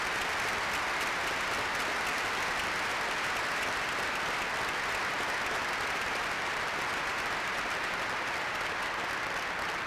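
A large audience applauding steadily, many hands clapping together in a dense, even wash of sound.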